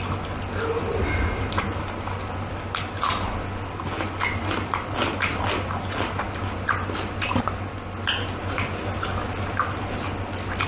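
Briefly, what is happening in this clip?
Close-miked mouth sounds of a person eating rice and curry by hand: chewing and wet lip smacks, with fingers squishing and gathering the rice on the plate. Many short sharp clicks are scattered throughout.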